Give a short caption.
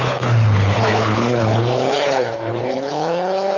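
Mini Cooper JCW race car's engine revving hard on a hillclimb, its pitch climbing and falling again and again as it shifts gears and lifts for the bends, loudest as it passes close.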